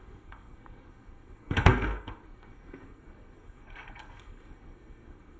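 Handling noise from a disassembled LCD monitor's metal-backed panel being moved and set down on a table: a few soft scrapes and knocks, the loudest a thump about one and a half seconds in.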